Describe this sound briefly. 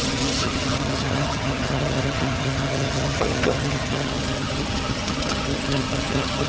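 Noodles and chicken sizzling in a frying pan on a gas burner while being stirred and tossed with a spatula, with steady frying and scraping throughout. A few sharp knocks stand out.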